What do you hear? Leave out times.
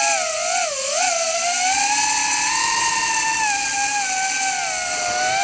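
Motors and propellers of a Tinyhawk 2 micro FPV drone whining, heard up close from the drone itself.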